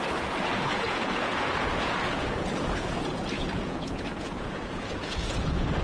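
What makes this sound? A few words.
wind and waves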